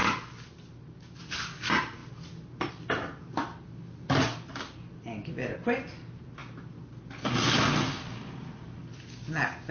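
Kitchen knife cutting through a cabbage head onto a wooden cutting board in a few sharp strokes. About seven and a half seconds in, a food processor fitted with an adjustable slicing disc runs for under a second as cabbage is pushed through the feed tube; this short rush is the loudest sound.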